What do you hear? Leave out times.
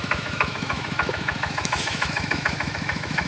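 Kubota single-cylinder diesel engine of a two-wheel walking tractor running steadily as it pulls a disc plough, with a fast, even knocking beat.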